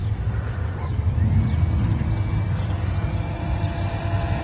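Electric motor and 15x7 wooden propeller of an E-flite Carbon Cub SS 2.1 m RC plane flying, a steady whine of several tones that comes in about one and a half seconds in and slowly grows louder as the plane approaches.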